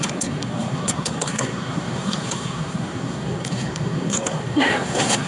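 Scattered light clicks and rustles from macaques moving about right next to the camera, with a short scuffling rustle about five seconds in.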